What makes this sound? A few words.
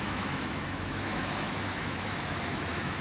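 laser cutter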